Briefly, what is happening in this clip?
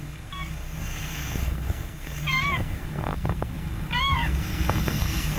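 Young kittens mewing.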